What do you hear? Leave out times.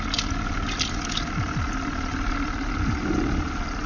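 Water splashing and trickling as a hand stirs through a bait bucket of live mojarra baitfish, with an aerator hose bubbling air into the water and a steady hum. A steady low rumble runs underneath.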